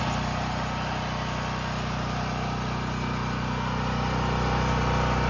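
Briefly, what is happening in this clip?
DuroStar DS4000S portable generator's 7-horsepower air-cooled overhead-valve engine running steadily at a constant speed, with its choke open after a recoil start.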